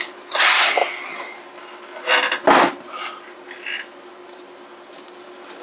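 Cardboard box and packing peanuts rustling and scraping as hands dig into the box, with one sharp knock about two seconds in.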